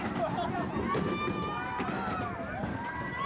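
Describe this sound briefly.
Many riders' voices, mostly children's, shrieking and calling out together on a spinning fairground ride, with rising squeals now and then over a steady noisy rumble.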